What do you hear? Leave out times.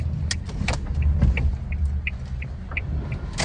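Small Suzuki car heard from inside the cabin: steady road and engine noise while driving.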